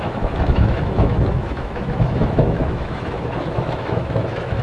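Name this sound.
rain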